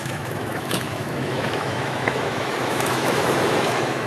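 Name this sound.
ambience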